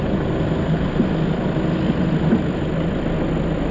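4x4 SUV engine running steadily while towing through soft sand, with two faint knocks about one and two and a half seconds in.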